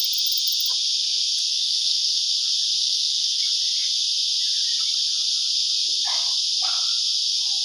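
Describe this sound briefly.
A steady, high-pitched chorus of insects singing without a break.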